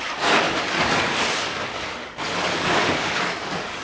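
A large sheet of Everbilt plastic house wrap rustling and crinkling as it is shaken out and spread across a concrete floor, in two long bouts with a brief pause a little past halfway.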